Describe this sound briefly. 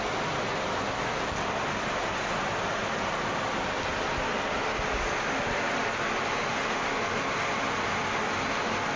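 A steady, even hiss of background noise.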